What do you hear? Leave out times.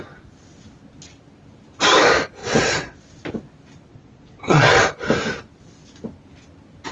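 A man breathing hard through a set of barbell squats.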